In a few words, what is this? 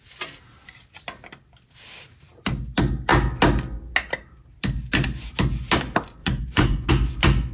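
putty knife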